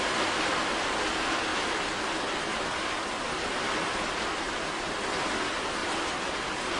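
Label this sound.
rain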